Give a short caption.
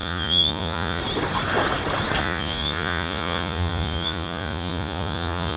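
Birds calling outdoors: many short high chirps and whistles.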